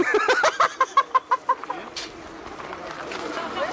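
A person's voice: a quick run of short, evenly spaced staccato sounds in the first two seconds, then a quieter stretch of background noise.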